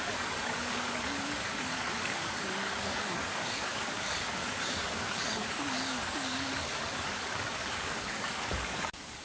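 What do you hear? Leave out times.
Stream water running steadily, an even rushing hiss.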